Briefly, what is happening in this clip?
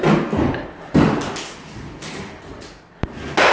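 Wood being smashed and torn out during an interior strip-out: a run of knocks and clattering crashes, a sharp click.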